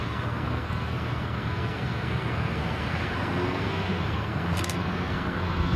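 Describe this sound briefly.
Chesapeake & Ohio 1309, a 2-6-6-2 articulated steam locomotive, approaching slowly: a steady hiss of steam from its open cylinder cocks over a low rumble.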